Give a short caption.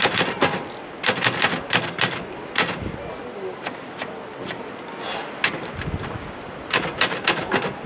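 Portable typewriter being typed on.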